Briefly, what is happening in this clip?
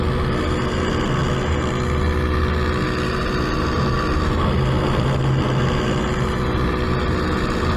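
Paramotor engine and propeller running steadily in flight, a continuous drone with small shifts in level.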